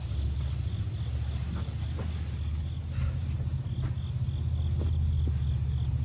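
Crickets chirping in a steady pulsing rhythm over a constant low rumble, with a few light knocks and scrapes from a plywood sheet being handled.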